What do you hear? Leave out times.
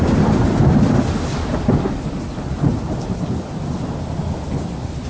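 Thunder rumbling with rain.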